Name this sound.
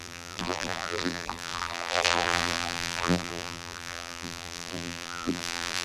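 swimming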